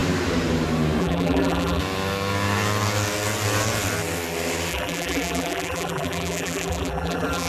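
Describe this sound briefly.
Several small racing motorcycles' engines revving, their pitch rising and falling over and over as they take a corner and pass.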